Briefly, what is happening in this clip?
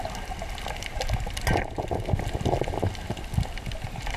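Water sloshing and gurgling around a camera held underwater, heard muffled, with irregular swells and a few sharp clicks.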